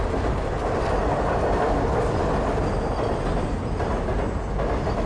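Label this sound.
freight train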